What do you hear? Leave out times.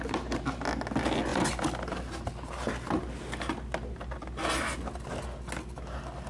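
A cardboard box being opened by hand: the lid and inner flaps scraping and rustling.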